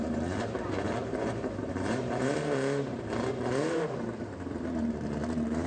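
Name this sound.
car engine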